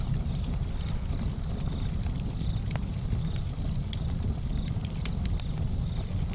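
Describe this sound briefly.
Wood fire burning.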